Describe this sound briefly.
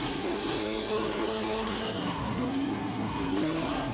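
Drift car's engine revving up and dropping back again and again, with some stretches held at a steady high pitch, over the screech and hiss of tyres sliding sideways.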